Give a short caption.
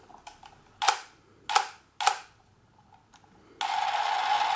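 Bauer C 6 makro Super 8 camera being handled: sharp plastic clicks and clatter as batteries go into its grip and the compartment is closed, with a run of rapid clicking.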